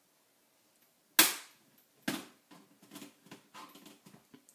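Plastic retaining clips of an Acer ES1-511 laptop's keyboard plate snapping loose as a screwdriver blade pries the case apart: two sharp snaps about a second apart, the first the loudest, then lighter clicks and rustling of the plastic case.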